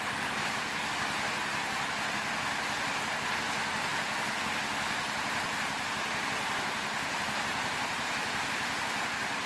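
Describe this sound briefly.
Heavy rain mixed with hail pelting a paved road, a loud, steady downpour.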